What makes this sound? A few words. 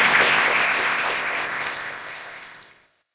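applause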